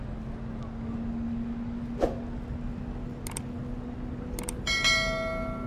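A bell is struck once about four and a half seconds in and rings for over a second, after a few sharp clicks, over the steady hum of a running engine.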